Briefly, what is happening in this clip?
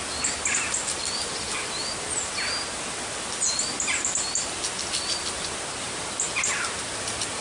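Outdoor ambience of small birds chirping: many short high-pitched notes and quick slurred chirps scattered throughout, over a steady background hiss.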